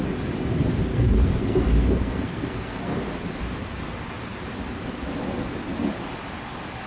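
Rain falling steadily on a river, with a low rumble of thunder that swells about one and a half seconds in and then fades.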